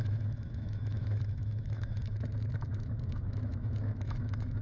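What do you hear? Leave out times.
Mountain bike rolling down a gravel-and-leaf forest singletrack, heard through a handlebar-mounted camera: a steady low rumble of wind and frame vibration, with tyre crunch and frequent small rattles and clicks from the bike.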